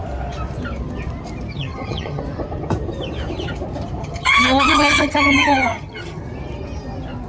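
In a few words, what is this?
chicken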